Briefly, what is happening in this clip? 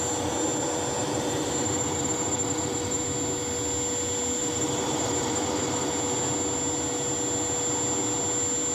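Electric air blower running with a steady motor whine, forcing air into a charcoal forge. The rush of air through the burning coals swells and fades.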